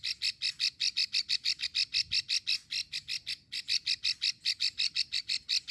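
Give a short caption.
Female plain prinia (prenjak sawah) giving its long rattling 'ngekrek' call: long runs of fast, even, dry clicking notes, broken now and then by brief pauses.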